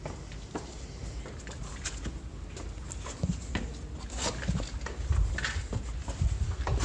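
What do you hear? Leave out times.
Footsteps on cave rock.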